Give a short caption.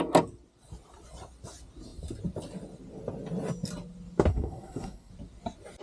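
Knocks, clacks and rustling of objects being handled in a small space.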